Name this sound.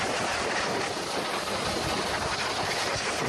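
pressure washer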